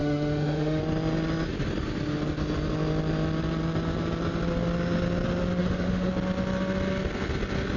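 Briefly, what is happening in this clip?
Sport motorcycle engine pulling hard through the gears, its pitch climbing and dropping back at each upshift, with heavy wind rush on the microphone.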